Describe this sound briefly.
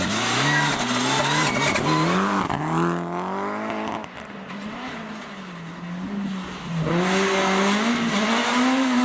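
Rally cars on a snow-covered stage passing one after another, three in turn, with engines revving hard, the pitch climbing and dropping through the gears.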